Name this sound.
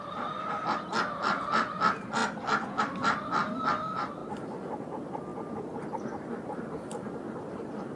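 fowl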